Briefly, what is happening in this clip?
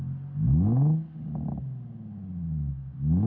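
Nissan 350Z's 3.5-litre V6 starting through an Invidia N1 exhaust on the stock Y-pipe.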